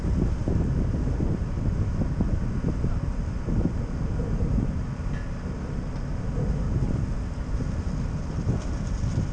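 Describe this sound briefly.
Wind buffeting the microphone: a loud, uneven low rumble, over a faint steady hum.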